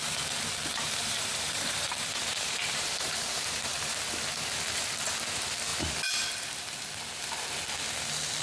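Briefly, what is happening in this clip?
Beef and vegetables sizzling steadily on a hot tabletop grill pan as they are turned with metal chopsticks, with small clicks of utensils against the pan.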